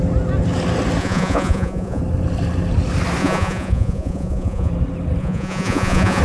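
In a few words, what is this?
waves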